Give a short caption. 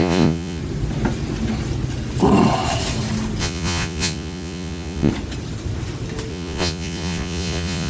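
Work gloves being pulled on and fitted: handling and rustling of the gloves with a few light knocks and clicks against the bench.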